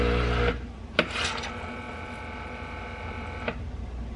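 Breville Barista Touch espresso machine auto-purging its steam wand after frothing milk. A low mechanical buzz stops about half a second in; a click follows, then a steady hissing tone of about two seconds that cuts off with a click.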